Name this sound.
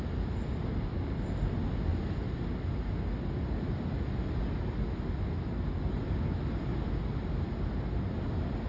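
ambient noise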